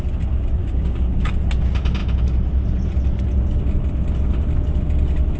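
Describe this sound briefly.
Steady low rumble of a motor vehicle running, with faint engine tones that drift slowly in pitch.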